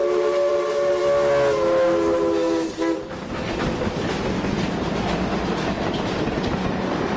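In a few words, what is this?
steam train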